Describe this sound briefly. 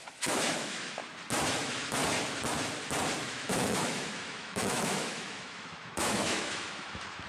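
Daytime aerial firework shells bursting overhead.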